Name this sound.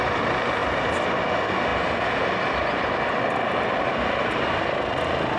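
helicopter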